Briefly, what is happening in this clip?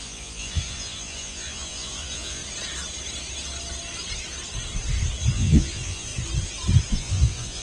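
Outdoor ambience at a bird roost: a steady high-pitched chirring of insects with scattered short bird calls.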